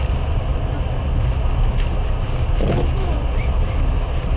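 Passenger train carriage running, a steady low rumble heard from inside the car, with a brief louder clack about three seconds in.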